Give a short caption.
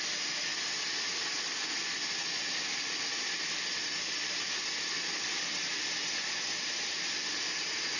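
Sawmill band saw cutting steadily through a large padouk log: a loud, even, mostly high-pitched hiss of the blade tearing through the wood, with no break.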